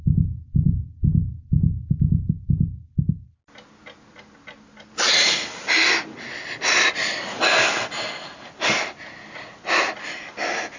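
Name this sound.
breathing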